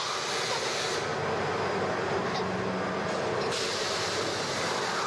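Steady rushing rumble of a pirate ship swing ride in motion, heard from a seat on the swinging boat. The high hiss in it eases for a couple of seconds in the middle.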